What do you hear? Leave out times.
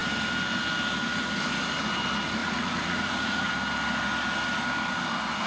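Eurocopter EC155 helicopter's twin Turbomeca Arriel turboshaft engines and rotors running steadily on the ground at idle: a constant high turbine whine over the rush of the turning rotor.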